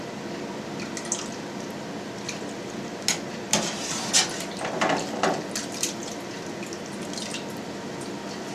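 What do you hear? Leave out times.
Whey trickling and dripping from freshly ladled cheese curds through a cheesecloth-lined colander into a stainless steel pan.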